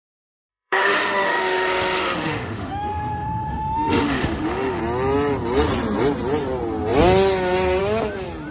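MotoGP race motorcycle doing a burnout: its engine starts about half a second in and is revved hard over and over, the pitch rising and falling in repeated sweeps while the rear tyre spins in smoke.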